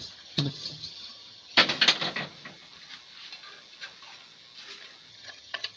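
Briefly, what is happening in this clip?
Scattered clicks and knocks from a CRT TV's circuit board and plastic chassis being handled and fitted back into place.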